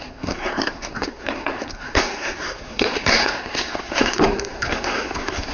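Cardboard product box being opened by hand: an end flap pulled open and the inner box worked out, giving irregular sharp cardboard snaps and clicks with rustling and scraping between them.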